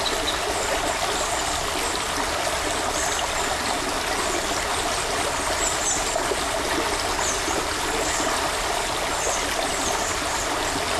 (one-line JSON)
{"title": "Oigny, France - Seine river", "date": "2017-07-30 08:30:00", "description": "Into the forest, the Seine river is flowing in a very bucolic landscape. A lot of Grey Wagtail are flying and singing. It's a discreet sharp shout, always near the water or over the river.", "latitude": "47.58", "longitude": "4.70", "altitude": "358", "timezone": "Europe/Paris"}